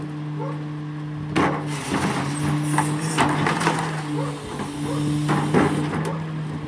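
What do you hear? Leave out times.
A New Way rear-loader garbage truck idles with a steady engine hum while carts are emptied into its rear hopper by hand. Several sharp knocks of the cart against the hopper edge stand out.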